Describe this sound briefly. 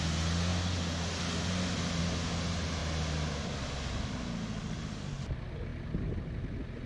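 Four-wheel-drive vehicle's engine running at low speed on a dirt trail, a steady low hum.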